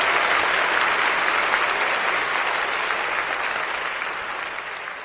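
Audience applauding steadily, slowly dying down toward the end.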